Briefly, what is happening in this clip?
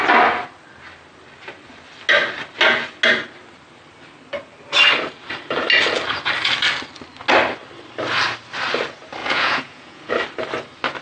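Metal spatula scraping and knocking against a nonstick pan as an aloo paratha is pressed and turned, in short irregular strokes.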